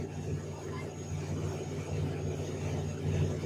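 Steady low drone of a fishing vessel's engine and deck machinery running, with a faint high whine above it.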